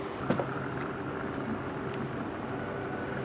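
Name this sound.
ambient noise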